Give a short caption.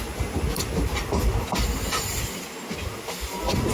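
Indian Railways passenger train running along the track, heard from aboard with the camera out of a coach window: a steady low rumble of wheels on rails with irregular clicks and knocks.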